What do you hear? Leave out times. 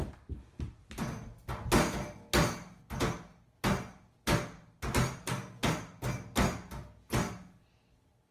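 Hands banging and slapping on the front of a kitchen under-counter appliance.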